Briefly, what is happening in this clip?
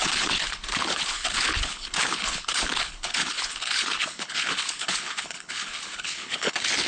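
Snowshoes crunching on packed snow, a steady run of crisp, irregular footsteps.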